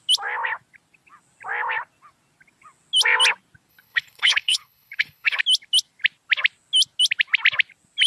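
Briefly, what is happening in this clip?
Common quail (batair) calling over and over.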